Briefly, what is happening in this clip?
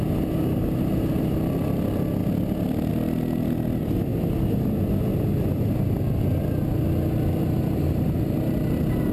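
ATV (quad bike) engine running as it rides along a dirt track, its pitch wavering a little with the throttle, over a steady low rumble.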